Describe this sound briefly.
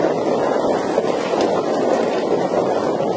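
Fishing vessel under way: a steady drone of engine and rushing water with a faint high whine.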